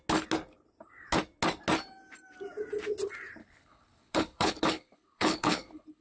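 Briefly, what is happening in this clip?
Mallet striking a wood-carving chisel into wood.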